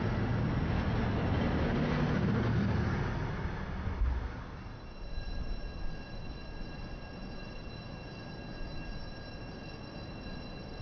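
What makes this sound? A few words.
train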